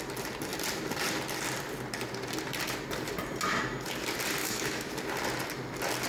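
Plastic courier mailer crinkling and crackling as it is cut with scissors and pulled open by hand, in irregular bursts, the loudest and sharpest about three and a half seconds in.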